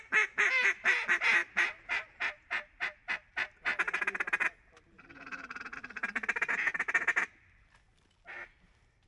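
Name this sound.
duck call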